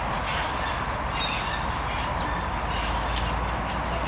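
Outdoor ambience: a steady low rumble that gets a little louder about three seconds in, with faint, scattered bird chirps.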